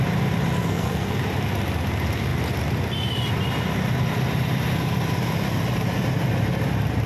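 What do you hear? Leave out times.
Auto rickshaw's small engine running steadily while riding through traffic, with road noise.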